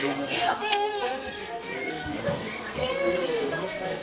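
Several children's voices chattering over one another, high-pitched and indistinct, with no single clear speaker.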